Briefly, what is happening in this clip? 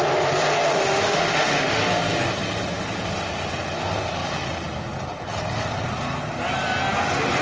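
A pack of dirt-track sprint car engines racing together, a dense engine note whose pitch rises and falls as the cars accelerate and lift.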